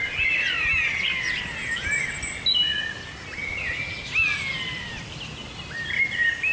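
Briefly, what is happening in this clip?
Woodland birdsong.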